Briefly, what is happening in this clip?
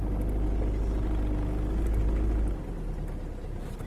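Small boat's motor running steadily at low cruising speed.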